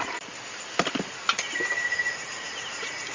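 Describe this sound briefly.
Night insects chirping steadily: a fast, high, pulsing chorus with a lower trill that comes and goes.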